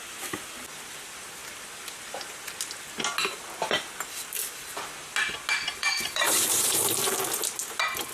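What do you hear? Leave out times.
Irregular sharp metal knocks and clinks of a claw hammer tapping the rusty metal housing of a sewage pump held in a vise.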